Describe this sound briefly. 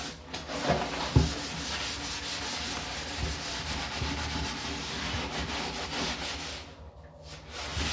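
Rubber-gloved hands scrubbing soapy lather around the inside and rim of a plastic garbage can: a continuous rasping rub with a few brief breaks.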